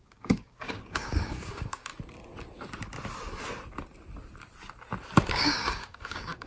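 Pages of a thick children's board book being handled and turned: faint rustling of stiff card with a few soft knocks.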